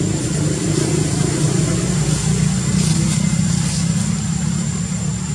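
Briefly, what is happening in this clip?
Steady low rumble of a running engine.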